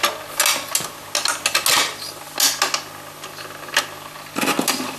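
Record-changer mechanism of a Dansette Major 21 Deluxe record player cycling, an irregular series of clicks and clunks as the tone arm is moved and swings across onto the record. The loudest clunk comes about two seconds in, with another cluster of clicks near the end, over a faint steady hum.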